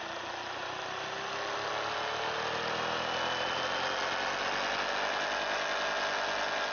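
Bosch GBH18V-26 cordless brushless SDS-plus rotary hammer running with no load. Its pitch climbs slowly and it grows louder as the trigger is squeezed further, then it stops abruptly near the end when the trigger is released.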